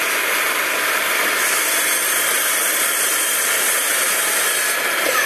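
Miter saw running at full speed: a loud, steady motor and blade whine. Near the end a falling tone comes in as the blade begins to spin down.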